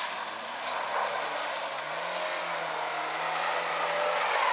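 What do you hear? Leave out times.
Rally car engines at high revs on gravel stages, pitch rising and falling with gear changes as cars approach and pass.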